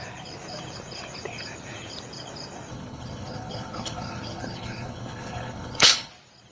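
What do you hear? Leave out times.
Crickets and other night insects chirring in a steady, high, pulsing drone, with faint rustling now and then.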